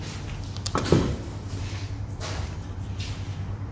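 Concrete tiles knocking and scraping against each other and the cardboard box as one is drawn out of the stack, with a sharp knock about a second in and fainter knocks after.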